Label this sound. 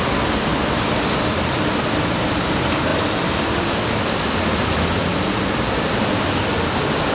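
dump truck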